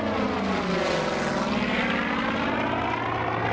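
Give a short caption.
Grumman F8F Bearcat's Pratt & Whitney R-2800 radial engine at takeoff power, a steady deep drone as the fighter lifts off.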